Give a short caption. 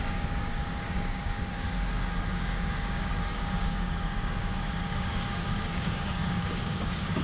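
John Deere S680 combine harvester running as it cuts wheat and draws closer.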